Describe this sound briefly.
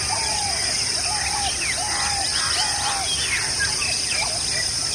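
Wild birds calling and chirping.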